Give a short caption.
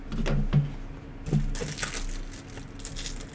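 A trading card pack's foil wrapper being torn open and crumpled, in a run of rustling, tearing bursts as the cards are handled.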